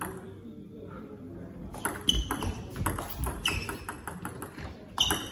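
Table tennis rally: the celluloid-type ball clicking sharply off the bats and table in quick succession from about two seconds in, after a couple of single clicks near the start.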